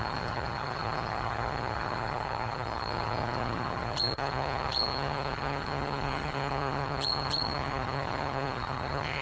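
Common chaffinch calling: four short, sharp, high notes that drop quickly in pitch. One comes near the middle, another follows just after, and a quick pair comes about two seconds later, over a steady background hiss.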